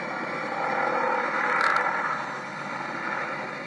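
Airplane engine noise, a steady rushing drone that swells to a peak about two seconds in and then eases off, with a short click at the peak.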